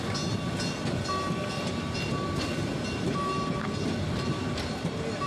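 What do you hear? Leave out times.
Carriages of the Molli, a narrow-gauge steam railway, rolling slowly past with a steady wheel-and-rail rumble and scattered clacks.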